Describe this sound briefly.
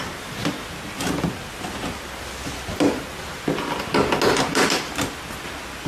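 Scattered small clicks and light knocks of hands handling a composite rock guard and its bottom screw under a car's wheel well.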